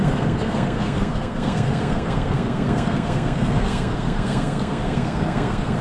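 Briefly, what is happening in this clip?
Steady engine and road noise inside an intercity coach cruising at highway speed: a continuous low drone with no let-up.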